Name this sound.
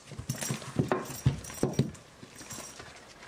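puppy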